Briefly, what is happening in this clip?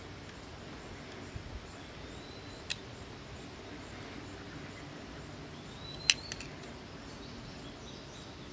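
Scattered small clicks and taps of tools and small metal carburettor parts being handled during disassembly.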